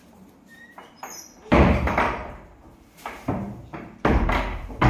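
Wooden door banging against its frame about five times in quick succession, a loud knock every half second to a second, the first the loudest.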